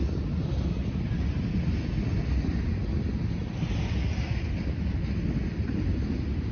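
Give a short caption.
Empty coal train's steel cars rolling past on the rail with a steady low rumble.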